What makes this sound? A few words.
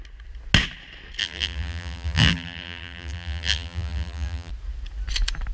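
goose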